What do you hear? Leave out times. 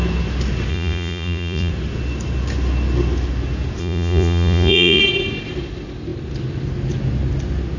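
Steady rumble of street traffic.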